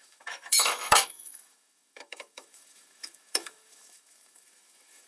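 Metal tools clinking against the bolts of a motorcycle's rear brake caliper as its retaining bolts are undone with a socket on an extension bar: a quick run of clinks about half a second in ending in a sharp knock, then a few lighter scattered clicks.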